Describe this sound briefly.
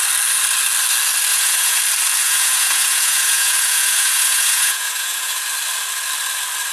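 Wind-up wooden automaton's clockwork of wooden gears running after being wound.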